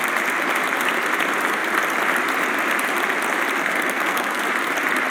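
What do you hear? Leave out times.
Audience applause, joined by the choir clapping.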